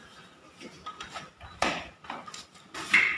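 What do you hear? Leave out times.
A hand tool scraping and rubbing wet skim coat across a plastered pillar in short, irregular strokes, several of them sharp and loud.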